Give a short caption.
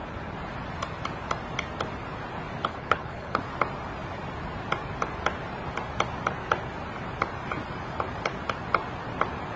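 Female pileated woodpecker excavating a tree trunk: irregular sharp knocks of its bill chiselling into the wood, sometimes several in quick succession, over a steady background hiss.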